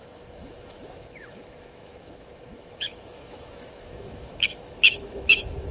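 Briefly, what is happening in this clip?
A bird calls over a steady low rumble.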